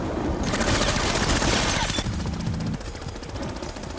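Automatic gunfire in long, rapid bursts, a dense rattle of shots that starts about half a second in and stops about three seconds in.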